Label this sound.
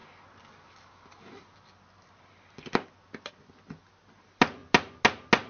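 hammer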